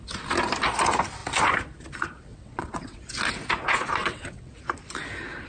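Pages of a book being turned and handled: a series of faint, irregular crinkling rustles that die away about five seconds in.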